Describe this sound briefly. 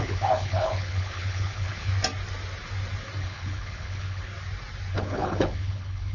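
Vegetables sizzling in a frying pan on a gas burner while a metal ladle stirs and scrapes them, with scattered sharp clinks of the ladle against the pan.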